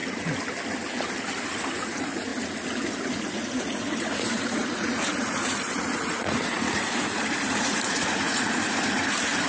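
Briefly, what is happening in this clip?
Small, partly frozen creek running and trickling over an ice-crusted cascade: a steady rush of water.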